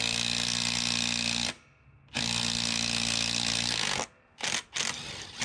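Cordless impact driver with a half-inch socket hammering loose an engine mounting bolt under a mower deck. It goes in two runs of about two seconds each, then two short bursts near the end.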